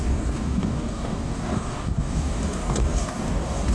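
Cabin noise of a Porsche 914 converted to electric drive, moving through a turn: a steady low rumble of road and wind, with a light knock about three seconds in.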